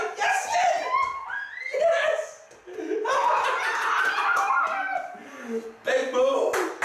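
A man and a boy shouting and cheering wordlessly in celebration, with a long held shout midway and a quick run of handclaps near the end.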